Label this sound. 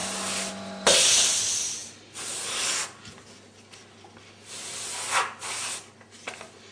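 airbrush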